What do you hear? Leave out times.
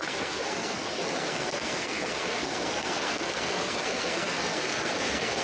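Shallow mountain stream running over stones and gravel, a steady rushing and rippling, with two faint ticks early on.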